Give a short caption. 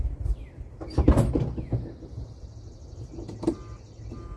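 Footsteps and handling noise as someone gets to the cab of a 1982 GMC pickup, a scrape and click of the truck's door.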